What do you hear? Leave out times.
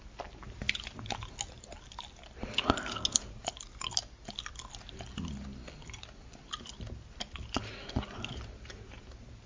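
Close-miked mouth sounds of chewing bubble gum: irregular wet smacks and sharp clicks.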